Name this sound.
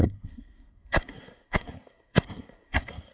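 rifle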